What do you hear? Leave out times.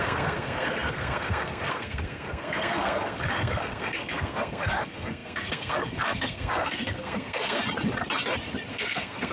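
Passenger train coach running on the track: a steady clatter of wheels on the rails and the carriage rattling, with many quick knocks and clicks.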